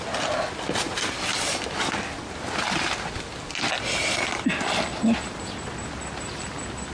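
Rustling and crackling as a bunch of ripe bananas and its dry leaves are handled, with a few sharp snaps and clicks as bananas are pulled from the bunch.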